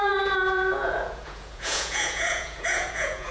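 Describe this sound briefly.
A young woman crying.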